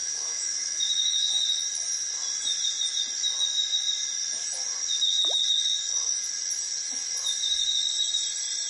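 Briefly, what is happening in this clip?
A steady chorus of insects: several constant high whines held throughout.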